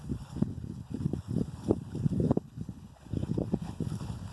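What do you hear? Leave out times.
Gusty wind buffeting the microphone, with the uneven thuds of a pony's hooves trotting on soft arena dirt as it comes closer.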